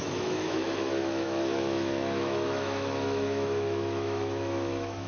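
Elevator motor whining in several tones, starting about half a second in and fading near the end, over a steady low electrical hum.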